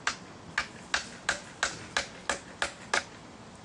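Hand tools striking into a wooden log as it is carved: a steady series of about nine sharp strikes, roughly three a second.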